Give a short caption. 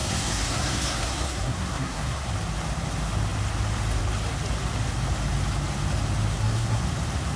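Fountain jets splashing into the basin.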